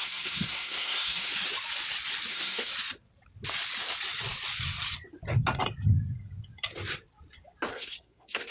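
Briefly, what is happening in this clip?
Compressed-air paint spray gun hissing as it lays down the final coat of colour, starting and stopping in several short bursts with brief breaks between long steady passes.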